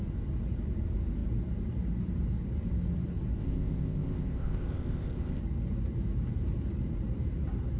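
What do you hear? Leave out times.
Steady low rumble inside an airliner cabin as the plane rolls along the runway after landing.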